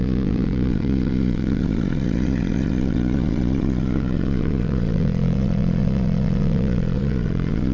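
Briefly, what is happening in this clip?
Suzuki GSX-R1000R's inline-four engine, breathing through an aftermarket exhaust can, idling steadily.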